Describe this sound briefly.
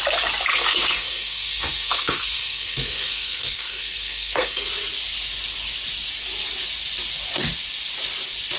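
Dye bath in a large pot giving a faint, steady fizzing hiss that slowly dies down, with scattered small pops and clicks.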